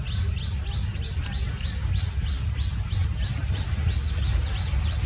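A bird calling in a fast, even series of short downward-sweeping chirps, about five a second, over a steady low rumble.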